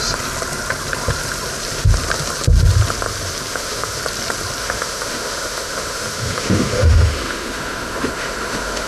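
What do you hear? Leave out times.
Panasonic combination microwave oven running with a steady hum.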